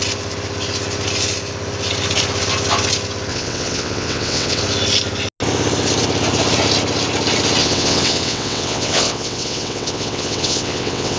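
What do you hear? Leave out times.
Pressure washer running, its high-pressure water jet hissing against a tractor over a steady hum.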